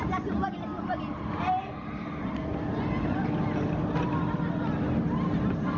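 Bolliger & Mabillard wing coaster train rumbling along its steel track, with people talking and crowd chatter around it and a steady hum underneath.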